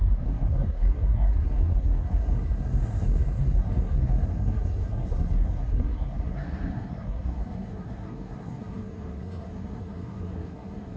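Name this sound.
car interior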